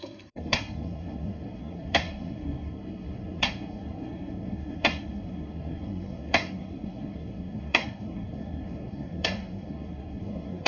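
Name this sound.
metronome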